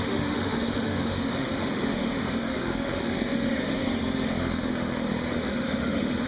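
Racing go-kart engines running together at speed as a pack laps the track: a steady buzz in which several engine notes overlap.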